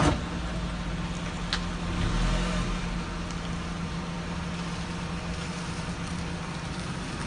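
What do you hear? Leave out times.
A car's engine running at low speed as it creeps past.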